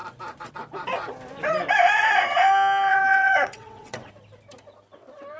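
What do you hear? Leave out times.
Roosters crowing several times.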